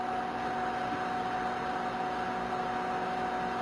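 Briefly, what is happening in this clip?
Microwave oven running on its popcorn setting: a steady hum with a fan-like noise under it, a bag of popcorn heating inside before the popping starts.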